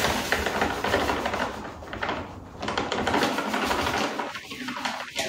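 Dry Marcel Van Den Eynde G5 groundbait, a mix with bigger particles in it, poured from its bag into a small plastic box: a dense patter of tiny grains, with a short pause about one and a half seconds in.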